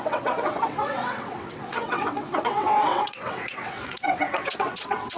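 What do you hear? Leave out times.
Aseel chickens clucking in short repeated calls.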